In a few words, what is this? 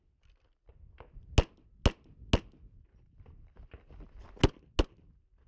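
pistol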